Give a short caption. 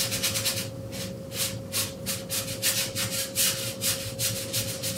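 A paintbrush scrubbing paint onto a large canvas in quick back-and-forth strokes.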